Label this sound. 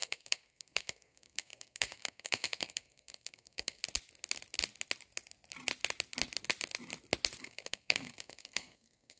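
vegetation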